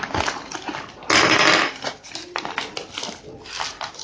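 Foil-lined plastic mailer bag crinkling and rustling in the hands as it is pulled open and emptied, in irregular bursts, the loudest about a second in.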